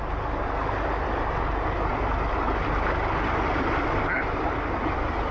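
Steady rush of flowing river water, with a single short duck quack about four seconds in.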